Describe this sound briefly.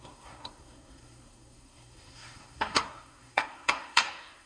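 Mounting bolt being tapped through the torque arm's bracket on the rear end.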